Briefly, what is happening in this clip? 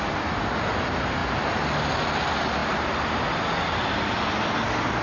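Heavy diesel lorries and a car passing close by at a road junction, engines running over tyre and traffic noise.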